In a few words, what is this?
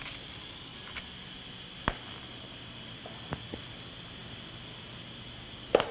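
TIG welder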